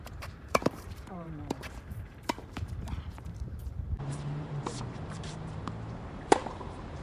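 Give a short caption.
Tennis balls struck by rackets and bouncing on a hard court during rallies: sharp pops at irregular intervals, some louder than others.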